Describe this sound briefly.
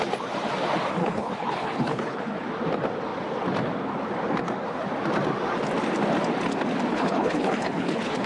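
Steady rumble and clatter of a 7.25-inch gauge miniature railway train running over its track, heard from a passenger seat.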